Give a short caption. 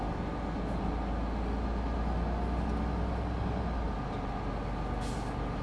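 Solaris Urbino III 12 city bus under way, heard from inside: the engine and Voith automatic gearbox run with a deep steady rumble and some gliding drivetrain tones.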